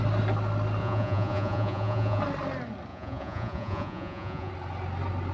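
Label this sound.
backhoe loader engine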